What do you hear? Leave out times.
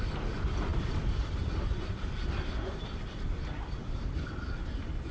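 Hitachi hydraulic excavator working a pile of broken stone: a continuous low engine rumble with faint scattered clatter of stone.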